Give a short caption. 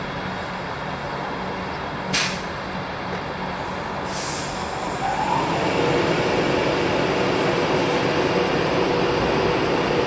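Virgin Trains express train standing at the platform.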